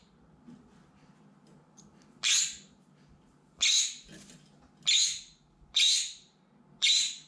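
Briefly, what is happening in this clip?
Green-cheeked conure screaming.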